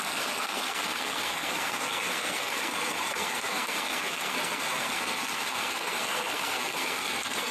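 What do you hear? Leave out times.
Shallow creek water flowing and trickling steadily.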